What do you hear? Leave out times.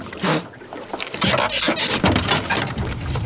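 Splashing and knocks as a large catfish is hauled over the side of a small metal boat and handled on its floor, mixed with several short falling calls.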